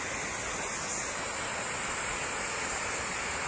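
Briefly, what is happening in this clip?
Waterfall pouring steadily into its plunge pool: a continuous, even rush of falling water.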